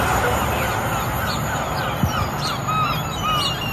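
Birds calling in a run of short arched chirps from about a second in, over the fading rumble of a train that has just passed. A single sharp knock about halfway through.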